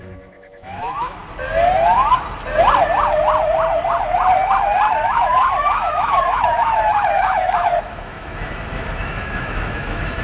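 Emergency vehicle sirens: a rising wail starts about half a second in, then a fast yelp pulsing about three times a second overlaps a slow wail that climbs and falls. Both cut off together about seven and a half seconds in.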